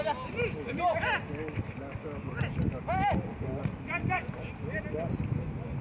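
Young footballers' voices calling and shouting across the pitch, with sharp thuds of a football being kicked; one clear kick about three and a half seconds in.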